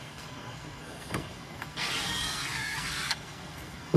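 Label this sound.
drill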